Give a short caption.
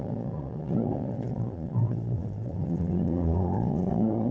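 Chevrolet Corvette V8 heard from inside the car.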